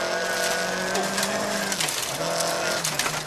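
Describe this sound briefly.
Volvo 940 rally car's engine at full throttle, heard from inside the cabin, its pitch dropping and climbing again with each upshift through the gears. Gravel clatters against the underbody in sharp ticks throughout.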